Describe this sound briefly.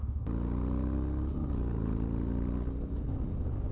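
Harley-Davidson Dyna V-twin motorcycle engine accelerating under throttle.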